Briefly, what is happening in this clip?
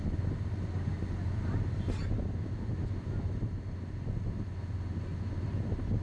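Excursion boat's engine running steadily with a low drone, heard on board while cruising.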